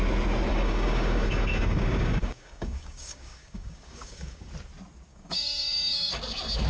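Loud engine rumble that drops away about two and a half seconds in. About five and a half seconds in, a telehandler's cab warning buzzer sounds as one steady tone for about a second, then the engine noise rises loud again near the end.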